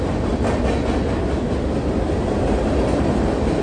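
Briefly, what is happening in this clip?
Freight cars (open hoppers and gondolas) rolling past at speed: a steady rumble of steel wheels on the rails.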